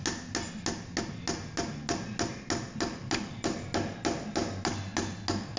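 Hammer tapping a drift to drive a new pilot (spigot) bush into the end of the crankshaft, in sharp, evenly spaced strikes at about three a second.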